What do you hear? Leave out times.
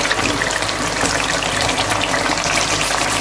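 Chicken curry softly sizzling and bubbling in a hot clay handi, a steady fine crackle that goes on after the gas is turned off because the clay pot holds its heat.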